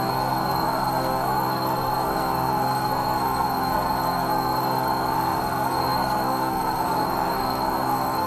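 Cessna 205's six-cylinder piston engine and propeller droning steadily at takeoff power during the initial climb, before the power and prop are pulled back. It sounds faint and even, with no change in pitch.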